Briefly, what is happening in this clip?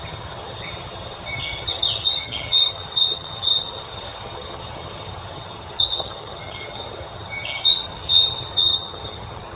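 Several small songbirds singing.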